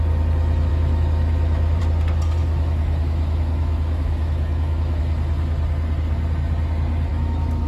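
1988 Chevrolet C30 tow truck's engine idling with a steady low hum.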